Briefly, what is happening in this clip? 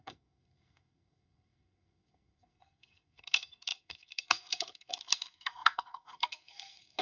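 Hard plastic toy containers handled by hand.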